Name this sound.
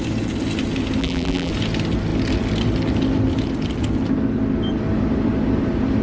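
pouring grain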